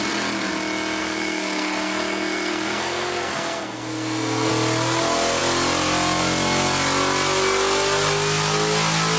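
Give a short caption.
Small-block Mopar V8 revving hard at high rpm in a smoky burnout, with its pitch wavering.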